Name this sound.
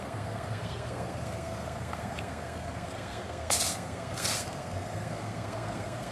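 street ambience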